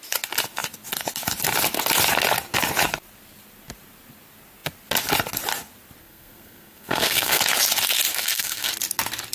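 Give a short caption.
Kinder Joy egg packaging being handled and opened: foil wrappers crinkling and tearing in irregular bursts, with sharp clicks of the plastic egg halves, lid and small plastic toy pieces in between.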